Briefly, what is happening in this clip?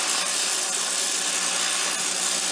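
Stick (arc) welding a square steel post to a steel plate.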